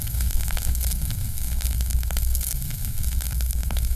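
Steady low electrical hum with scattered sharp clicks and crackle: a worn-videotape noise effect laid under a title card.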